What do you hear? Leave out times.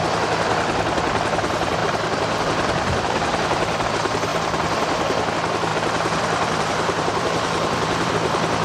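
UH-60 Black Hawk helicopters running on the ground with rotors turning: a steady turbine and rotor noise over a low hum that does not change.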